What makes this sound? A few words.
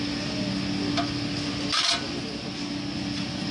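camp stove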